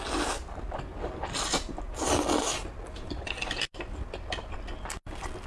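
Close-up mouth sounds of eating a steamed scallop with garlic and glass noodles: about four wet slurps as the noodles and scallop are sucked off the shell, then chewing with small wet clicks of the mouth.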